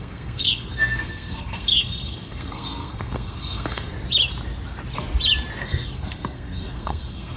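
A small bird chirping: short, high notes that fall in pitch, repeated every second or two.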